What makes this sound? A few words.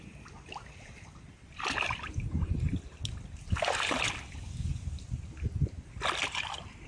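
water splashing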